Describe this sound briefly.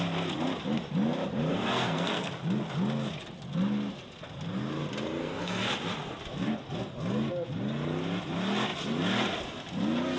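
Formula Offroad buggy's V8 engine revving hard, the pitch rising and falling over and over as the driver works the throttle, with spinning tyres throwing gravel and dirt.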